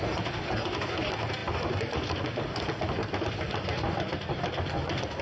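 Colombian criollo mare's hooves beating rapidly in the four-beat trocha gait: a fast, even clatter of many quick hoofbeats.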